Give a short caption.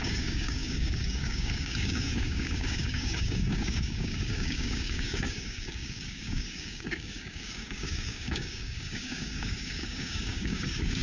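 Mountain bike riding down a rocky dirt and gravel trail: tyres crunching over loose stones, with scattered sharp clicks and rattles from the bike. Wind rumbles on the microphone throughout.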